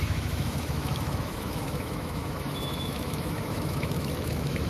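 Chicken pakodi deep-frying in a kadai of hot oil: the oil sizzles and bubbles steadily, over a low steady rumble.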